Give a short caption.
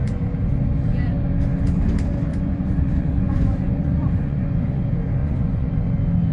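VDL SB200 single-deck bus heard from inside the passenger saloon while under way: diesel engine and drivetrain running with steady tyre and road rumble. The engine note shifts in pitch a couple of times as it goes.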